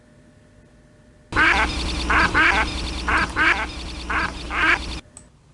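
A duck quacking in a series of about seven quacks. It starts about one and a half seconds in and cuts off suddenly about five seconds in.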